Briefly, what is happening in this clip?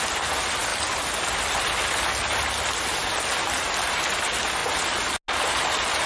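Steady rain falling, an even hiss of drops.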